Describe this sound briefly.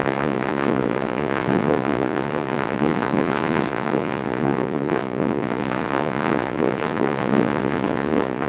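Fireworks and firecrackers going off all over a city at once: countless overlapping pops and bangs merging into one continuous crackle that never lets up.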